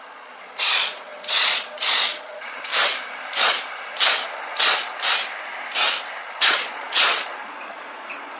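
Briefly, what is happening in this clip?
Spray paint can sprayed in about eleven short bursts of hiss.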